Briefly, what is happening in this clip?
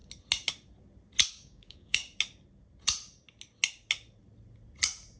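Grimsmo Norseman titanium flipper knife being flipped open and closed over and over.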